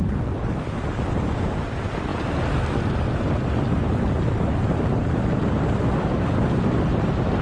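Steady wind buffeting the microphone of a GoPro action camera carried by a snowkiter gliding over hard snow: a loud, continuous low rumble with no breaks.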